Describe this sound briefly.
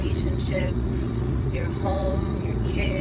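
Steady low rumble of a car's road and engine noise heard from inside the cabin while driving.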